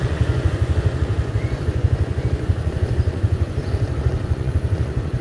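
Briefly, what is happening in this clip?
A motor scooter passes close by.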